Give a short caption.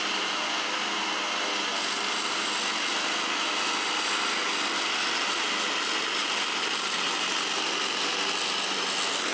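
Walk-behind gasoline lawn mower running steadily while cutting grass.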